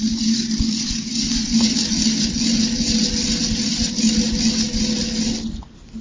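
A small motor running with a steady hum and a hiss, stopping abruptly about five and a half seconds in.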